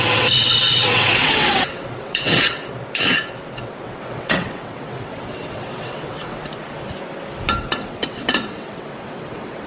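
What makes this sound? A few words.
grinder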